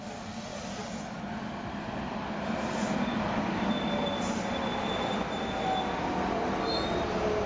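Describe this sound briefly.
SEPTA Silverliner IV electric commuter train pulling into the station along the platform.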